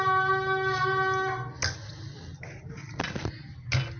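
A steady high-pitched tone with overtones, like a drawn-out animal call, stops sharply about two seconds in. After it come a few short knocks as raw fish pieces are set down one by one in a stainless steel bowl.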